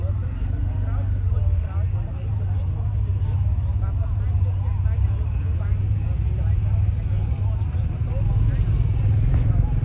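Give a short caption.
Steady low rumble of street noise under faint, indistinct voices of onlookers.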